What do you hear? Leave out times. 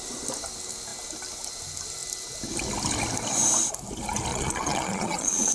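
Underwater scuba breathing.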